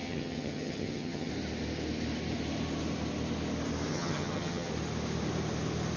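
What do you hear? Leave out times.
Multicrop thresher running steadily while threshing paddy: a loud continuous mechanical din over a steady low hum.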